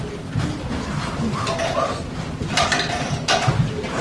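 Murmur of students talking and moving about a lecture hall, with two sharp knocks near the end.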